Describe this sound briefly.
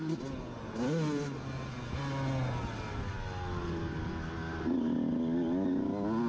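Two-stroke Honda CR dirt bike engine revving hard and dropping back over and over as the rider accelerates, shifts and rolls off around a motocross track, heard from on board.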